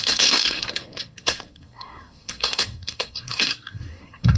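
A toy coin-operated gumball machine being worked: a burst of rattling, then scattered clicks and clinks of pennies and plastic parts, with a few low knocks near the end.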